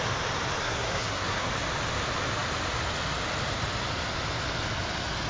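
Small hillside waterfall pouring over a rock ledge into a pool: a steady rush of falling water.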